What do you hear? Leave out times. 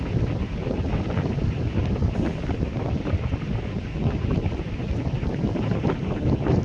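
Strong wind buffeting the microphone: a loud, gusty rumble that flutters unevenly throughout.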